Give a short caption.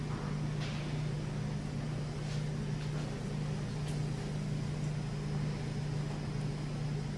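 Steady low mechanical hum of a large, silent gymnasium's room tone, with a few faint knocks and shuffles.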